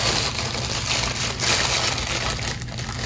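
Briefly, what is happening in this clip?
Tissue paper crinkling and rustling in irregular spurts as it is unfolded by hand from around a Bakelite hand guard.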